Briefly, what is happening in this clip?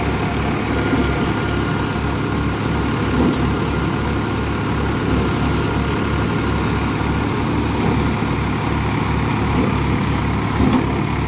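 Tractor diesel engine running steadily under load with a regular low pulse, driving a paddy thresher whose machinery adds a thin steady whine.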